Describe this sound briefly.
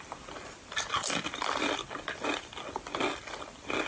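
Crunching and chewing of crispy taco chips, close to the microphone.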